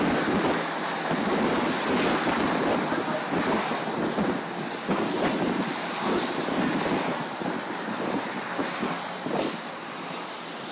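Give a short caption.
Wind buffeting the microphone of a moving vehicle, loud and rushing, with road and engine noise under it.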